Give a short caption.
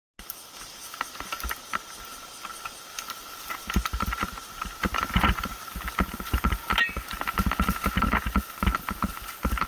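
Mountain bike rattling and clattering down a rough dirt forest trail, with frequent irregular knocks as the wheels hit roots and bumps, picked up close by a mounted action camera.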